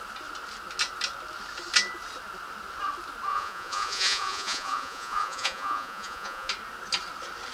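Scattered light clicks and taps of hands handling and fitting parts on a Robin small engine, over a faint steady high whine; a run of small, faint chirps in the middle.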